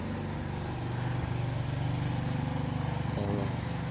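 A small engine running steadily with a low, even hum.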